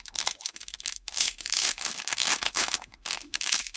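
Foil wrapper of a Panini Ascension basketball card pack crinkling and tearing as hands rip it open: a rapid, irregular run of crackles.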